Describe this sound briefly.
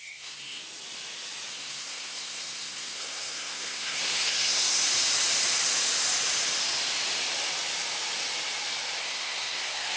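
Compressed air hissing steadily as it is released.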